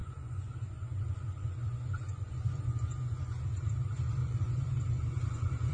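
Diesel-electric locomotive approaching on a passenger train, its low engine rumble growing steadily louder. Near the end the locomotive's horn starts to sound.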